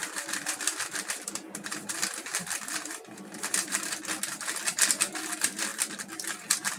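3x3 Rubik's-type cube being turned fast in a repeated two-layer rotation, its plastic layers clicking rapidly. There is a short pause about two and a half seconds in.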